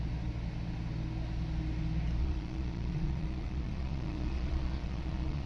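Komatsu D21P bulldozer's diesel engine running steadily, a loud, even low drone.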